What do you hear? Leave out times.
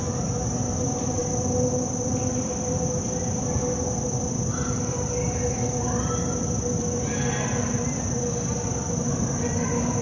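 Insects droning steadily at a high, even pitch, with faint short chirps coming and going over it.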